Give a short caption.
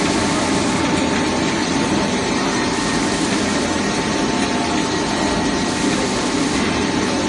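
Film slitting and rewinding machine running steadily, a constant mechanical rushing noise with a steady high hum on top.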